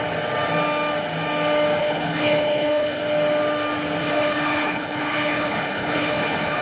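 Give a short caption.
CNC router spindle running with a steady whine while its bit carves a relief into a wooden door-frame panel.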